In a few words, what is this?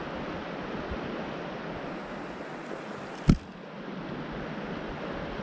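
stream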